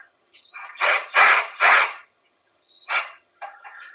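Cordless drill driving a Robertson screw into a wooden upright in short bursts: three quick pulses about a second in, then one more near the end.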